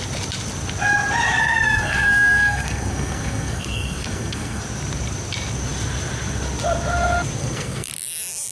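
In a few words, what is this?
rooster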